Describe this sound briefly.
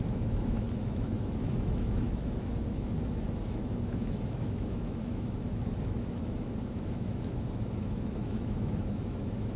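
Steady low road rumble inside a moving vehicle's cabin at about 80 km/h, with engine noise and tyres on the wet road.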